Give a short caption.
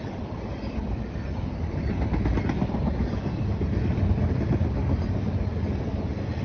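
Double-stack container freight train rolling past, with steady rumble and wheel clatter.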